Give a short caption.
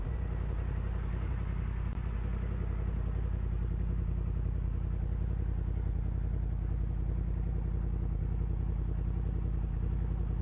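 Motorcycle engine heard from the rider's own bike, running and revving in traffic, its note rising and falling with the throttle.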